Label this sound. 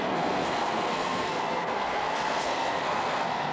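train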